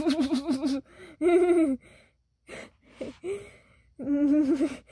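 A person laughing hard in three bouts of rapid, wavering 'ha-ha' pulses, with short gasps for breath between them.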